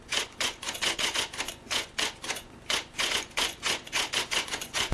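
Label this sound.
typewriter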